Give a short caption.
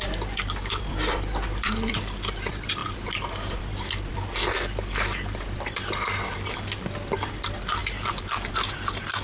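Close-up eating sounds: chewing and crunchy bites of fried fish.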